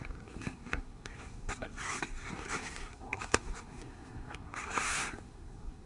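Washi tape and card being handled: faint paper rustles and small ticks as the tape is pulled and pressed along the edge of a flattened cardboard toilet-paper roll, with a brief rasp about four and a half seconds in.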